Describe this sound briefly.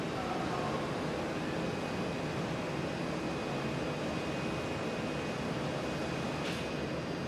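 Jewelry laser welding machine running with a loud, steady rushing hum.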